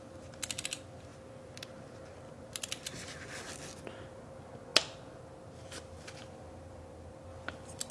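Ratcheting wrench clicking in short runs of quick clicks as a new spark plug is turned down into the cylinder head, with one sharper single click about halfway through.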